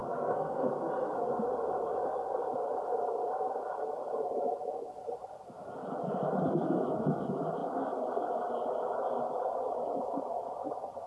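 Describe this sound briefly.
A few soft knocks.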